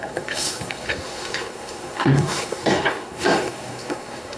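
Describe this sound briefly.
A few light knocks and clicks of a plastic bottle being handled.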